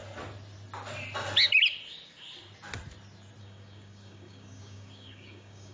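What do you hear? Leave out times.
Sooty-headed bulbul singing in short bursts of quick chirping notes.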